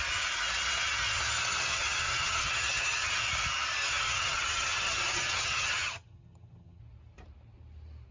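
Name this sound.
spray can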